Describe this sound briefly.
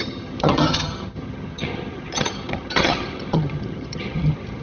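Metal hand tools (wrenches) clinking and rattling.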